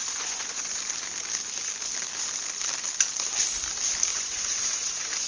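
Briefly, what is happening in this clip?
Steady heavy rain falling on an umbrella and on a wet concrete lane, an even hiss with a few faint drip ticks.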